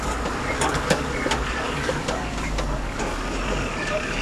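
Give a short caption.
Truck's diesel engine running with a steady low rumble as the truck moves slowly over rough, potholed ground, with scattered clicks and rattles.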